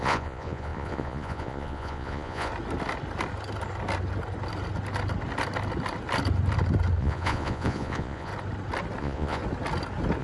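Wind rumbling and buffeting the microphone, swelling about two-thirds of the way through, with irregular light clicks and knocks about one or two a second.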